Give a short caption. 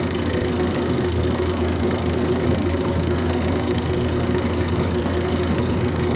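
Bosch VA diesel injection pump running steadily on a Hartridge AVM2-PC test bench, the bench motor driving it at constant speed during calibration, with a steady hum under the mechanical clatter.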